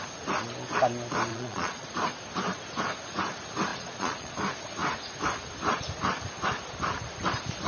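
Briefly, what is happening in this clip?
Coconut being grated by hand on a kukur kelapa, a serrated iron blade fixed to a wooden log seat.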